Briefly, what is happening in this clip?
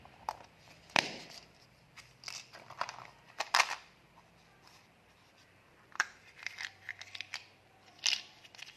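Plastic candy packaging being opened by hand: a scatter of sharp plastic clicks and snaps as a ball-shaped plastic container is twisted and pried apart, with crinkling and tearing as a seal is peeled off a plastic candy case.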